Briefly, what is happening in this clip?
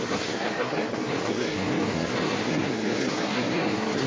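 Double-stack container train's well cars rolling past close by: a steady, loud rumble of steel wheels on rail with repeated clacking as the trucks pass.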